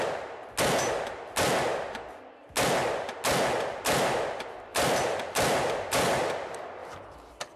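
Nine gunshots from a 7.5-inch-barrel AR-15 pistol with a standard A1 flash hider, fired one at a time at an uneven pace of roughly one a second. Each is a sharp crack with a fading echo: a muzzle blast the shooter finds a little too blasty.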